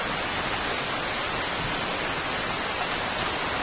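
Steady rainfall, an even hiss that does not change.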